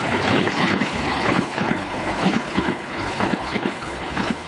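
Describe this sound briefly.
Diesel-hauled passenger train passing close by at speed.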